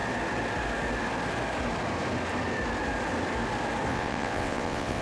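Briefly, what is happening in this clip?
Nankai 3000 series electric commuter train running past at speed, a loud steady rush of wheels on rail. A thin high tone runs through it, drifting slightly lower in pitch.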